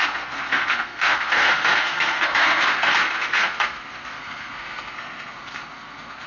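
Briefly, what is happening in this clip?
Homemade leaf shredder driven by a washing-machine motor, running steadily.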